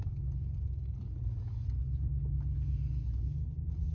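Steady low rumble of a vehicle's engine and road noise, heard from inside the cab while it drives slowly, with a few faint clicks.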